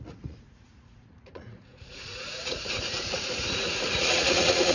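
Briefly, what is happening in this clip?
Cordless drill with a step bit drilling out a half-installed rivnut from the pickup's steel bed wall, running in about five spells with short stops in between.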